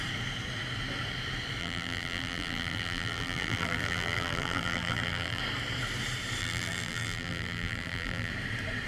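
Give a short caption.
Steady underwater drone with a hiss, heard through the camera's housing, unchanging throughout, in the manner of distant boat engine noise carried through the water.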